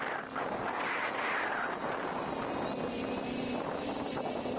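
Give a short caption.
TBS Discovery quadcopter's four brushless motors and propellers humming steadily in flight, heard from the on-board GoPro, with wind rushing over the microphone.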